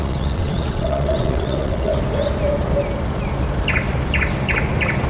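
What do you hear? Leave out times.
Night-time outdoor ambience: a steady high insect trill, with several short runs of quick, evenly repeated chirps over a low, steady background hum.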